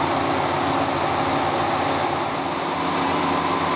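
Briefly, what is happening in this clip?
Reverse-circulation drill rig's diesel engine and machinery running steadily.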